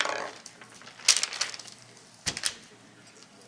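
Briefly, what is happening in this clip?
Scattered knocks, taps and short rustles of hands, a small knife and butcher paper as a deer hind quarter is handled and cut on a paper-covered wooden table.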